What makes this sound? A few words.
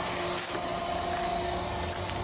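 combine harvester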